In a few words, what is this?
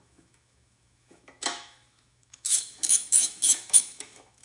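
ratchet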